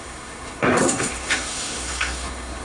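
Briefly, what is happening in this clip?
Steel armour strips and hand tools being handled at the stake.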